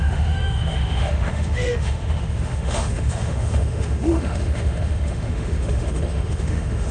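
Indistinct chatter from a crowd of people walking past, over a steady low rumble, with a brief chirp about one and a half seconds in and a sharp click a second later.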